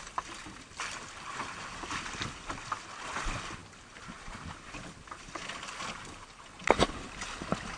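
Sea water splashing and lapping against the hull of a small outrigger fishing boat while a fishing net is dragged in over the side. A single loud knock against the boat about six and a half seconds in.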